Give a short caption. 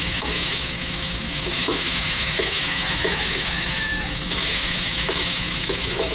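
Diced hotdog frying in a metal wok, sizzling steadily while a wooden spatula stirs it, scraping and knocking against the pan many times.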